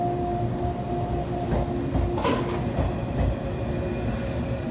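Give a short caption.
JR East 485-series electric train pulling slowly out of a station, its running equipment giving a steady hum.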